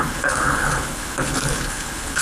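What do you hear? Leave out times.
A bone folder rubbing and tapping on cardstock and double-sided score tape over a cutting mat, pressing the tape down. Scattered light taps and clicks.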